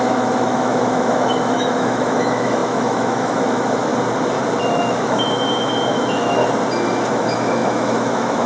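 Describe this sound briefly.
Cabin noise of a 300 series Shinkansen train running at speed: a steady rush of running noise.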